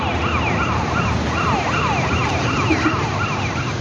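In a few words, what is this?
siren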